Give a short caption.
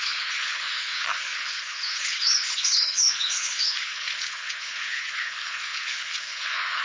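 Outdoor garden ambience with small birds chirping.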